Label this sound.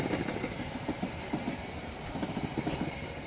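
passenger train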